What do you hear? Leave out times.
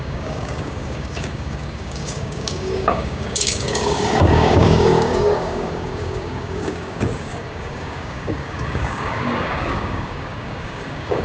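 Clicks, knocks and cardboard rustling as a large cardboard motorcycle shipping crate is unpacked and its top flaps are opened.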